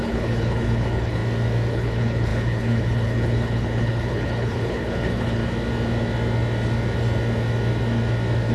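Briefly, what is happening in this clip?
Steady mechanical hum: a strong low drone with several faint high whining tones above it, unchanging throughout.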